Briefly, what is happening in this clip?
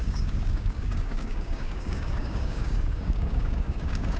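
Mountain bike descending a rocky trail: steady wind rumble on the action camera's microphone, with a constant clatter of tyres and bike knocking over rock.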